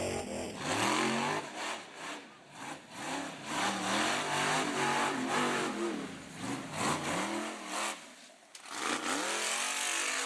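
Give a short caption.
Off-road hill-climb buggy engines revving hard at full throttle, the pitch rising and falling over and over with each stab of the throttle, over several separate runs one after another.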